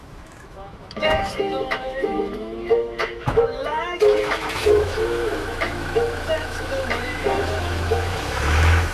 Poznan, Piatkowo district, in fornt of Tesco store - parcel pick up machine
picking up a book from an parcel machine.